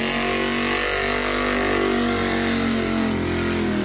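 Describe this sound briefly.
Pro street gas pulling truck's gasoline engine running loud at high revs under load, its pitch wavering up and down throughout.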